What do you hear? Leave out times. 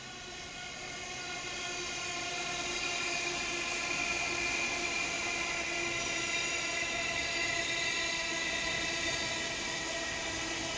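JR East E231-series electric commuter train passing through the station without stopping: a steady whine of several tones over the rumble of its wheels.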